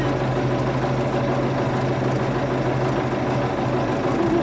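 Tractor engine running steadily under way, heard from inside the cab.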